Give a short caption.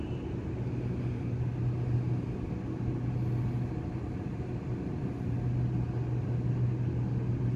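Double-deck electric suburban train standing at the platform, its equipment giving off a low hum that comes and goes.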